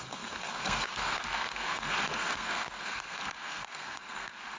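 Audience applauding, the clapping building up over the first second and cut off abruptly near the end.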